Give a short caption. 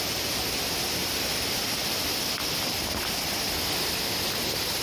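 Small woodland waterfall and rocky creek cascades rushing steadily.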